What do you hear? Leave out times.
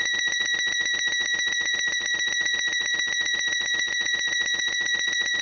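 A boy's high-pitched squeak, one unbroken note held at a single unchanging pitch with no pauses.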